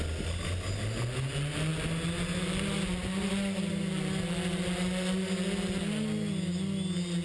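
XAircraft X650 V4 quadcopter's four brushless motors and propellers spinning up for takeoff, the buzz rising in pitch over the first two seconds. It then settles into a steady hovering drone whose pitch wavers slightly, most clearly about six seconds in.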